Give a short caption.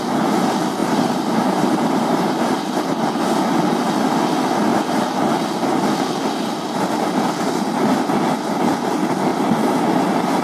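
Homemade petrol-air jeweller's torch burning with a steady rushing hiss.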